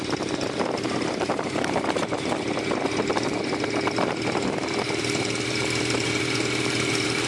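Small motorcycle engine running steadily at a low cruising speed, with wind and road noise from riding alongside it.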